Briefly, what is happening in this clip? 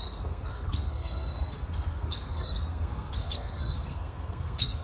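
A small songbird calling.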